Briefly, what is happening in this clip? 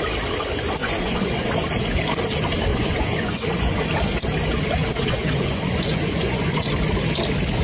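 Steady running water of a small irrigation ditch, a continuous trickling flow.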